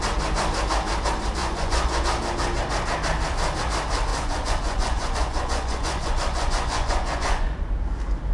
Szewska, Srem - side street construction
construction workers renovating side of a building and installing insulation panels. i went towards this place intrigued by chirps of a bird that you can hear throughout the recording. a man walks up to me asking if a pet store is open on Saturday. (Roland R-07 internal mics)